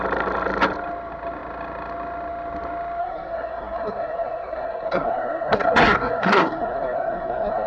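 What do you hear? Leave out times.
37-ton hydraulic log splitter running with a steady whine while its ram forces a large ash round through a six-way wedge. The wood cracks and splinters in several bursts as it splits apart.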